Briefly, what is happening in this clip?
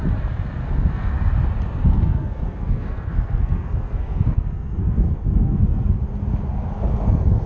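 Steady wind buffeting the microphone of a camera worn by a cyclist riding at speed, heard mostly as a low rumble.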